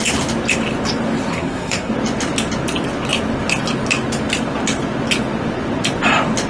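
A person chewing and biting yangnyeom fried chicken, with many small wet mouth clicks and smacks of the sticky glaze. A faint steady hum lies underneath.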